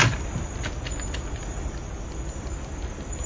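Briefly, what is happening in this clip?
Insects chirring in one steady, high, unbroken note.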